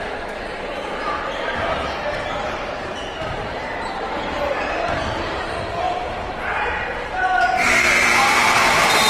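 Basketball bouncing on a gym's hardwood floor amid players' and spectators' voices. About seven and a half seconds in, the scoreboard's end-of-period buzzer sounds as the clock runs out, and a loud crowd cheer goes up with it.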